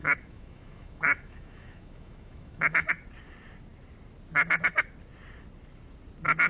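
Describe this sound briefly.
A Russian Custom Calls duck call blown in quacks: short single quacks and clusters of two to four.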